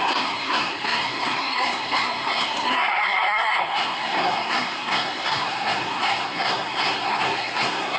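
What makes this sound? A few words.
model train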